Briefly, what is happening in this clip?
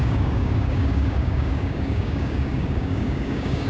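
Double-stack intermodal freight cars rolling past.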